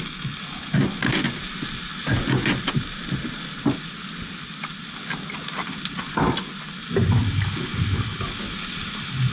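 Mushrooms sizzling in a frying pan on a propane camp stove, a steady hiss. Over it come scattered sharp clicks of a knife cutting a pepper against a plate.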